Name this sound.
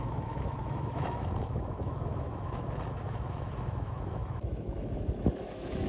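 motorcycle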